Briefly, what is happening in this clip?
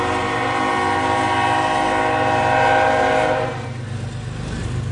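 Air horn of a BNSF GE ES44DC diesel locomotive sounding a short blast.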